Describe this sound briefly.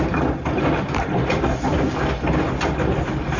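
Siemens iQ300 front-loading washing machine in its wash cycle: the drum turning with a steady low hum, wet laundry and water tumbling inside with irregular soft knocks and splashes.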